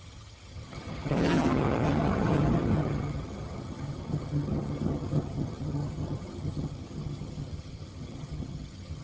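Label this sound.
thunderstorm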